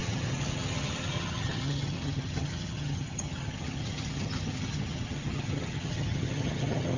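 Engine of a small open handlebar-steered vehicle running as it drives along a dirt track, with road and wind rumble. A steady low engine drone dominates for the first three seconds, then drops away to a rougher rumble.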